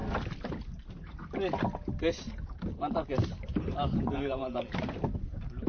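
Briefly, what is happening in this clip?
Voices talking over a steady low rumble of wind and water around a small wooden fishing boat at sea.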